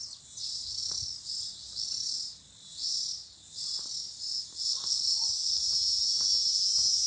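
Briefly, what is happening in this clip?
Insect chorus.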